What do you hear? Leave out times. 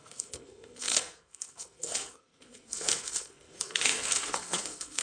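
Orange box cutter slicing through a damp plastic courier mailer in irregular scraping strokes with sharp clicks, the plastic crinkling as it is pulled open.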